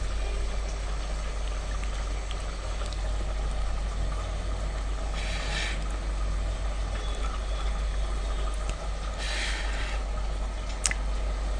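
Chicken curry simmering in a pot on a gas stove, over a steady low hum. There are two short bursts of hiss, about five and a half and nine and a half seconds in, and a sharp click near the end.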